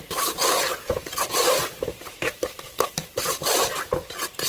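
A metal spoon scraping and stirring minced chicken in a steel pot, in repeated strokes about two a second with clinks against the pot.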